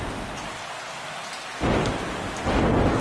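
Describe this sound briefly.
Heavy thunderstorm: steady rain with repeated sharp thunder cracks, each fading into a rumble.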